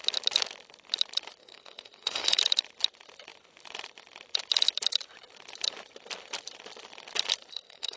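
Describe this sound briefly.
Downhill mountain bike running fast over a rough dirt and rock trail, rattling and clattering in irregular bursts as it hits bumps, with sharp knocks throughout.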